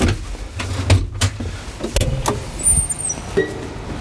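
Operator climbing out of a Cat wheel loader cab: the cab door opening and a string of knocks and clunks of boots and hands on the metal steps and grab handles, over a low steady rumble, with a heavier thump near the end.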